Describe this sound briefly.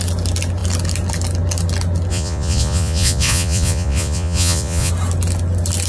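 Pokémon card booster pack's foil wrapper crinkling and tearing as it is opened by hand, with many short crackles throughout.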